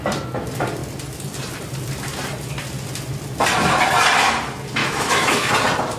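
Steel coal shovel scraping into a heap of coal on steel floor plates while stoking a coal-fired boiler furnace, with light clinks first and two long, loud scrapes about three and a half and four and a half seconds in. A steady low hum runs underneath.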